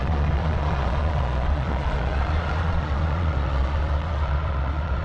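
Jet airliner's engines running as it rolls along the runway: a steady rush of jet noise over a low rumble.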